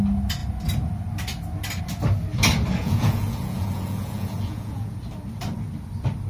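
Tram rumbling low and fading away as it brakes to a stop, with a series of sharp clicks and knocks, the loudest about two and a half seconds in.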